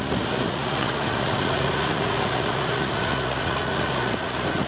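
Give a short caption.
Caterpillar D11N bulldozer's C27 ACERT V12 diesel engine running steadily under load as the dozer pushes a large pile of dirt with its blade.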